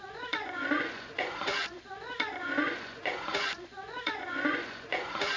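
Metal ladle stirring chicken pieces through thick tomato masala in a large metal pot, about once a second: each stroke a sharp knock of the ladle against the pot followed by a wet squelch of the gravy. The chicken is being sautéed in the masala so the spices and salt soak in.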